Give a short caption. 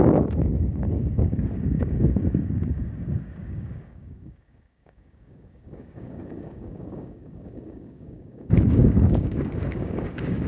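Wind buffeting the camera microphone in gusts.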